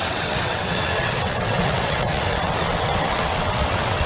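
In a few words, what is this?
jet engine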